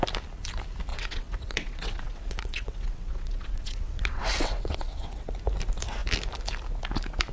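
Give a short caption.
Close-miked eating sounds of soft taro-paste crepe cake with cream: wet chewing, lip smacks and many short mouth clicks throughout, with a few louder smacks.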